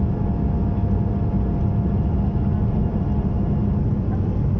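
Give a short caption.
Steady cabin noise of a Boeing 787-8 on approach, heard from a window seat by the wing: an even low roar of GEnx engines and airflow, with a faint steady hum running through it.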